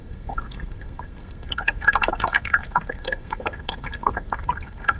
Lithuania, Utena, stream in rift
small iced river, but theres some opening/rift which strangely reverberate stream sound
26 February 2011